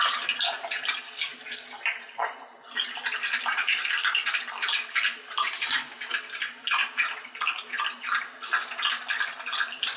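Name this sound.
dog lapping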